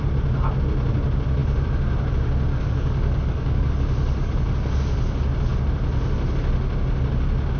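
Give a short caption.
A city bus heard from inside the cabin while under way, its engine and drivetrain giving a steady low drone over road noise. The pitch and loudness hold even, as at a steady cruising speed, with a few faint light rattles or hisses.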